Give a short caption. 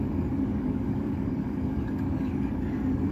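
Cabin noise of a Boeing 737 MAX 8 taxiing, its CFM LEAP-1B turbofans at taxi power: a steady low hum with a few held tones.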